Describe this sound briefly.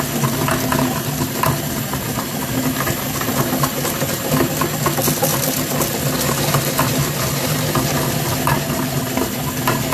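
Electric meat grinder running steadily, its motor humming, with crackling and crunching as small hard pieces are ground through the plate.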